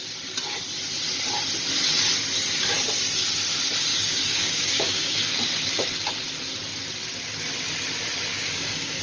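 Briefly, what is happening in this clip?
Chunks of adobo meat sizzling as they fry in a nonstick pan, the steady sizzle broken now and then by the clink and scrape of a metal spoon and fork stirring against the pan. This is the browning stage, before any liquid goes in.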